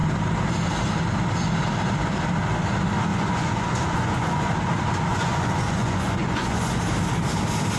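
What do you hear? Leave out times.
Tyne and Wear Metro train running through a tunnel, heard from inside the carriage.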